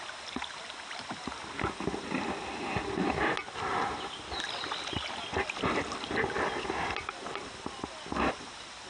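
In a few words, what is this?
branches and paddling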